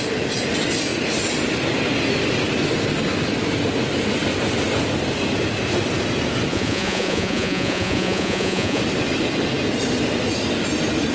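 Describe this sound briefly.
Railroad cars rolling past steadily, a continuous rumble with scattered clicks from the wheels on the rails.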